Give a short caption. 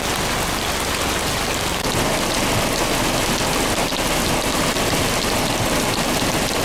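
Heavy rain pouring down onto flooded pavement and standing floodwater: a dense, steady hiss with fine pattering drops.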